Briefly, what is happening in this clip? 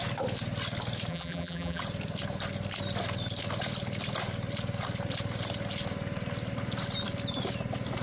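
Hand scooping and flicking liquid from a plastic basin onto cucumber vines: sloshing in the basin and a dense run of small splashes and drips on the leaves.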